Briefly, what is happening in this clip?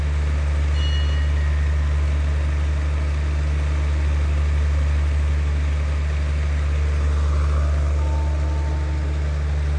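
Diesel power of a stopped passenger train idling, a steady low hum that holds without change.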